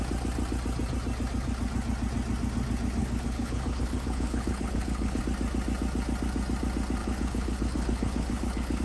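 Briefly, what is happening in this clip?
Lister CE stationary engine driving a 5 kW generator, running steadily at constant speed with a rapid, even beat of firing strokes.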